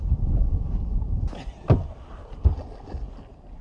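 Two sharp knocks on a boat's deck, about three-quarters of a second apart, the first the loudest, as a person shifts from crouching to kneeling over the side; a low rumble comes before them.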